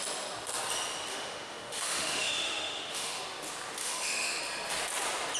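Badminton rackets striking the shuttlecock in a reverberant sports hall, about one sharp hit a second, each with a brief high ringing ping.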